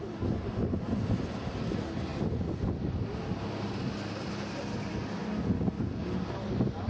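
Wind buffeting the microphone: a loud, uneven low rumble with a rushing hiss that grows louder in the middle.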